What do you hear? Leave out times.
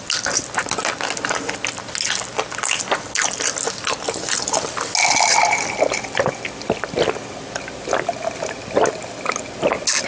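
Close-miked chewing of spicy braised pig's trotter (jokbal): an irregular, dense run of sharp mouth clicks and crunches as the meat and skin are bitten and chewed.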